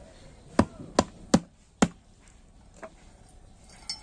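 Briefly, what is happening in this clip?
Sharp knocks of a knife striking a coconut's hard shell to crack it open, several in quick succession.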